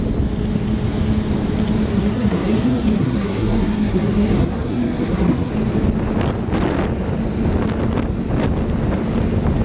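DJI FPV drone's motors and propellers running in flight, a steady high whine over a low hum and a rush of air, the whine shifting slightly in pitch with throttle.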